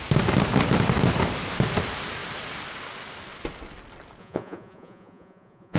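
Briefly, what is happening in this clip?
Aerial firework shells bursting in a display.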